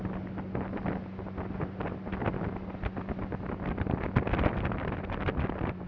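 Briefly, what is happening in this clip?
A small duck boat's motor runs under way at a steady pitch.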